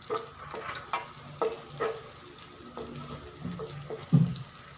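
Chopped garlic sizzling and crackling in a little oil in a metal wok while it is stirred with a spatula.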